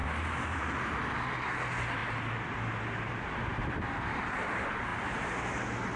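Street traffic: cars driving past one after another, the tyre and engine noise swelling and fading twice, about one and a half and four and a half seconds in, over a low steady hum.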